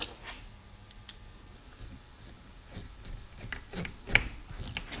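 Small screw being driven by hand with a screwdriver into a monopod pole held in a bench vise: scattered light clicks and scrapes of the screwdriver and screw, busier in the second half, with one sharper click a little past the middle.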